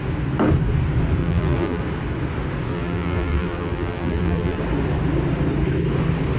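Steady low rumble of street traffic, with a short knock about half a second in as a ceramic bowl is set down on the wooden table.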